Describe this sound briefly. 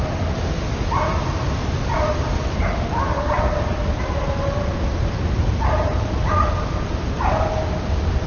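Beagles baying as they run a hare.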